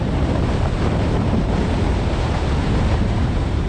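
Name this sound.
car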